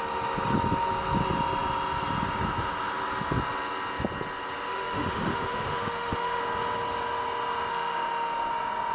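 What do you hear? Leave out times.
Maxon Turn Away lift gate's hydraulic pump motor running with a steady whine while the platform is raised, with a few clunks from the platform and its linkage.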